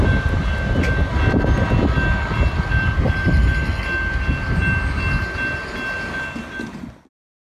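Commuter train rolling away over the rails, its rumble and wheel clicks fading, while a grade-crossing bell rings with a steady high tone. The sound cuts off abruptly near the end.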